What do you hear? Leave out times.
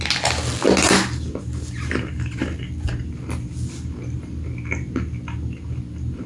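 Close-up chewing and crunching of roasted habanero honey peanuts.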